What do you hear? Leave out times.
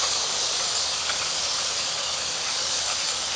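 Steady high-pitched chirring of summer insects.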